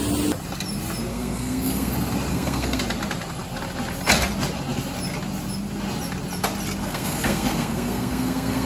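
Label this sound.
garbage truck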